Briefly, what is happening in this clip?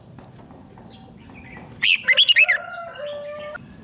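Red-whiskered bulbul singing.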